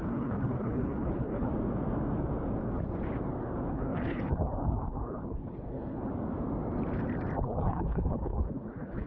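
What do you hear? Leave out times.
Water gurgling and splashing close to the microphone over a steady rush of water, uneven, with many knocks and short dips.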